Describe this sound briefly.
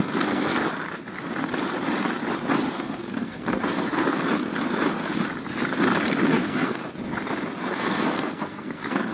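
Skis scraping over hard-packed groomed snow during a run of turns.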